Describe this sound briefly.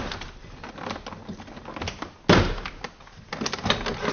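Plastic Christmas tree clips of a Jeep Cherokee XJ door trim panel popping loose as the panel is pulled off by hand.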